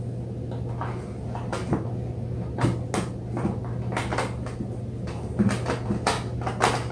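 Hands smoothing paste-soaked paper strips over a rubber balloon: a run of short, irregular rustles and clicks, several a second from about one and a half seconds in, over a steady low hum.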